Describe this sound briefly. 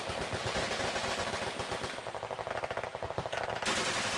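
Machine gun firing fully automatic, a fast, unbroken string of shots.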